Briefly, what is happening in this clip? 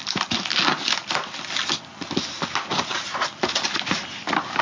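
Taped cardboard parcel being opened by hand: packing tape slit and torn off, cardboard flaps and inner boxes crinkling and rustling in a quick, irregular string of crackles.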